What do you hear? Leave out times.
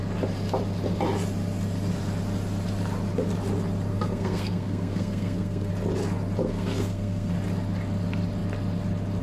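Sliced apples cooking in melted butter in a stainless steel pot, bubbling quietly, while a wooden spoon stirring them scrapes and taps against the pot, over a steady low hum.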